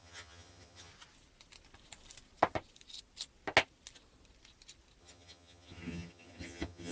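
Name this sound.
angle grinder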